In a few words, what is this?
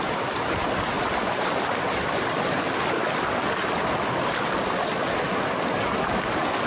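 river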